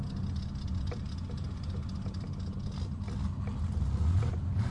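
1949 Chevrolet pickup's engine running at a rumble, swelling and revving up a little about four seconds in.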